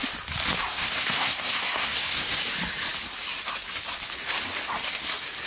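Dry leaf litter and brush rustling and crunching as a dog and wild boars run through woodland, with quick scattered footfalls. It opens with the last of a rapid run of short animal calls.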